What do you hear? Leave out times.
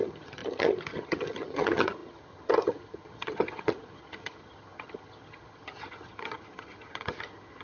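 Irregular clicks, knocks and light rattles of hands and a hand tool working on hoses and fittings around a supercharger in an engine bay, with a few sharper knocks scattered through.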